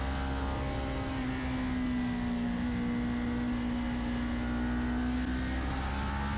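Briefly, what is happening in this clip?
Kawasaki Ninja 400's parallel-twin engine heard onboard at racing revs, its pitch rising and falling with the track.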